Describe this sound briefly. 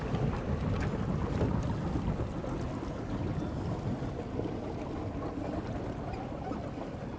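Pedal boat's paddle wheel churning the water, with wind on the microphone; the splashing fades steadily as the boat moves away.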